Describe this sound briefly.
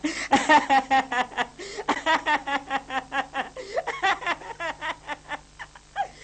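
Someone laughing in a long run of quick repeated giggles.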